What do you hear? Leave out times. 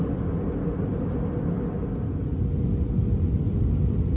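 Steady roar of an Airbus A319's jet engines and rushing air heard inside the cabin, with a faint steady hum.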